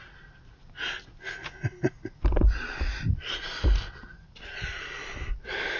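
A man breathing heavily, a string of loud breathy exhales, while the camera is picked up and handled, with two dull handling thumps about two and three and a half seconds in.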